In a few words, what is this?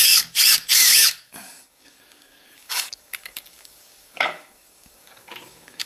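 power tool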